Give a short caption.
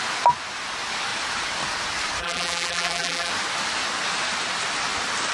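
Short lengths of log knocking against each other as they are set down on a larger log: a few sharp wooden knocks.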